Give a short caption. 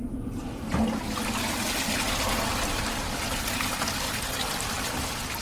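Toilet flushing.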